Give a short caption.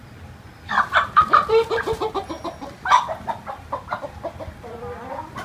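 Chickens squawking and clucking.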